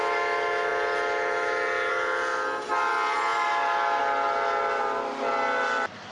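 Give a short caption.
Diesel freight locomotive's air horn sounding two long blasts and a short one.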